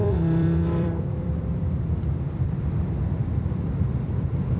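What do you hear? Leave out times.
Heard from inside the cabin.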